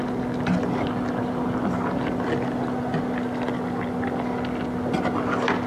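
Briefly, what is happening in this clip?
Metal slotted spoon stirring raw chicken, curd and spices in a metal cooking pot, with soft wet squelches and a few light clinks and scrapes of the spoon against the pot.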